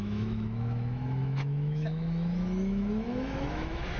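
Toyota 1JZ turbocharged straight-six in a JZX110 Mark II accelerating hard through a gear, heard from inside the cabin. The engine note climbs steadily in pitch, and a rising high turbo whistle joins it in the second half, a sound described as like a jet.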